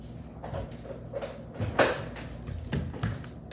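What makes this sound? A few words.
dishes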